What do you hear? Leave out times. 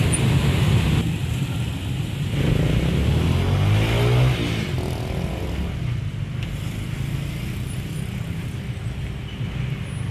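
Road traffic at a busy junction: cars and motorcycles running past with a steady rumble.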